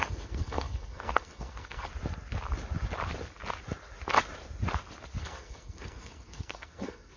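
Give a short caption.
Footsteps of a person walking along a dirt forest path, an uneven run of steps without pause.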